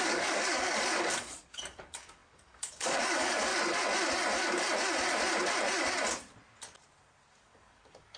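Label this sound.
engine cranking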